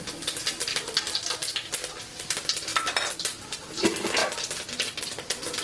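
Fennel seeds crackling and sizzling in hot oil in an aluminium kadai, a dense, irregular run of small pops.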